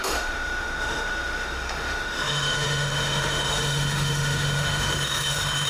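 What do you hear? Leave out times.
Milling machine spindle running with a half-inch carbide end mill.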